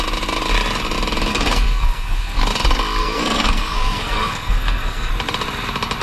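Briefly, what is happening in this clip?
Dirt bike engine heard close up from a camera mounted on the bike, revving hard and falling away as the rider opens and closes the throttle, with a buzzy mechanical rattle.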